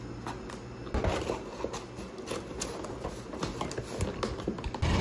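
Paper takeout box being handled and its lid folded shut: a sharp knock about a second in, then a run of light cardboard taps, clicks and crinkles. Near the end it cuts abruptly to a steady low rumble of street traffic.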